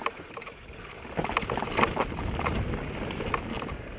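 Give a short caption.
Mountain bike riding down a rough dirt forest trail.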